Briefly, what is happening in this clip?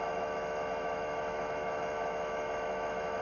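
Spray dryer machinery running.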